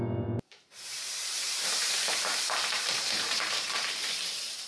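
A Mentos-and-cola geyser erupting from a plastic Coca-Cola bottle: a loud fizzing hiss with crackles, starting about a second in and slowly fading toward the end.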